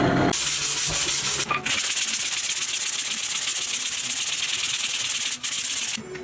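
A drill press boring into plywood, cutting off about half a second in. Then a sanding block is rubbed by hand over plywood pieces in quick, even back-and-forth strokes, stopping shortly before the end.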